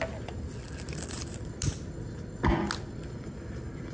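Magnesium powder reacting with concentrated sulfuric acid in a glass graduated cylinder as it gives off hydrogen: faint fizzing with a few sharp crackles and one louder pop with a short ring about two and a half seconds in.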